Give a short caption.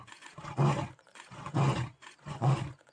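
Male lion roaring.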